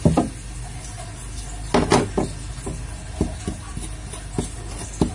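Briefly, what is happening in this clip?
Knocks and clinks of kitchen things being handled on a tiled counter: a knife and a plastic cutting board shifted, and a glass plate of flour with a metal spoon set down. The knocks come as a scattered series.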